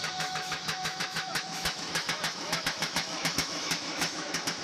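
Basketball bouncing on a sports-hall floor as it is dribbled, along with players' running footfalls: a quick, uneven run of sharp knocks.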